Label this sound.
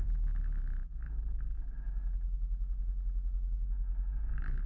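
ATV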